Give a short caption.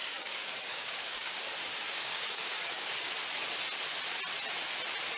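A small waterfall pouring down a mossy rock face: a steady rush of falling water.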